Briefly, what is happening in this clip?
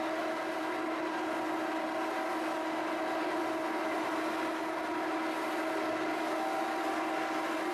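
Large car ferry's engines and onboard machinery running with a loud, steady droning hum made of several fixed tones, unchanging throughout.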